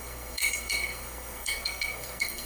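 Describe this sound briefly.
A metal utensil clinking against the inside of a small glass jar as food is scooped out.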